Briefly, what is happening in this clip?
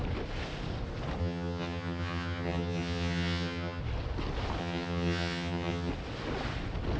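Heavy wind noise on the microphone of a boat under way across open water.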